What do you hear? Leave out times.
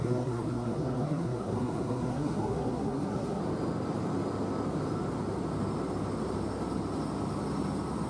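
Renfe Class 599 diesel multiple unit pulling out and accelerating past, its diesel engines running under load with a steady low drone whose pitch shifts in steps, and a faint high whine over it.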